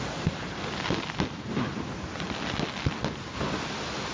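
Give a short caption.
Aerial firework shells bursting overhead.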